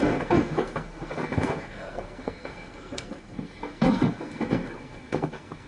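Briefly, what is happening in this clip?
Heavy suitcases being handled and set down: a string of irregular knocks, bumps and creaks.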